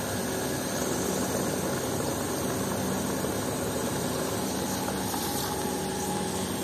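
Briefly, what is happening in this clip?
Pressure washer running: a steady machine hum under the hiss of a water jet spraying onto a wet carpet and tiled floor.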